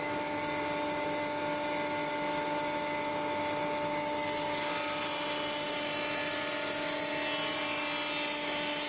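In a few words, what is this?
table saw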